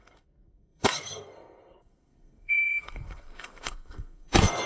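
Pistol shots ringing steel targets during a shot-timer drill: a shot with a long metallic ring about a second in, the timer's short high start beep at about 2.7 s, a few light clicks, then another shot ringing steel near the end.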